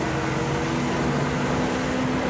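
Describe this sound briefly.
Open-sided amphibious Duck tour vehicle driving along a road: a steady engine hum with road noise, and wind buffeting the microphone.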